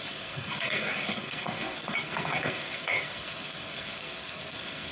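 Hamburger patties sizzling steadily in cast iron skillets, with a few sharp knocks and clicks of plates and handling between about one and three seconds in.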